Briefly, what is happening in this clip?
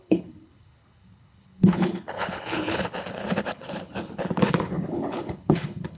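A single click.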